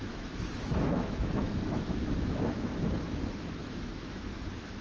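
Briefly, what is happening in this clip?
Thunderstorm: steady rain with rolling thunder.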